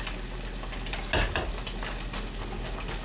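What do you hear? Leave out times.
A fried egg sizzling in oil in a nonstick frying pan, a steady hiss.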